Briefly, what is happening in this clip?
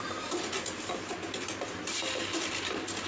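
Wooden spatula stirring undissolved sugar and water in a stainless steel pot.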